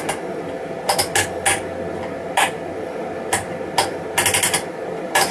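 Irregular sharp clicks, some single and some in quick runs, from knobs and switches being worked by hand on bench test equipment, over a faint steady hum.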